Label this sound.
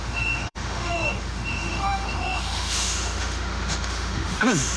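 reversing alarm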